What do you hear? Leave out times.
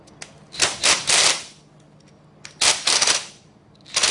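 Cordless impact driver hammering in five short bursts of rapid rattling, driving bolts tight into a stack of steel motorcycle sprockets.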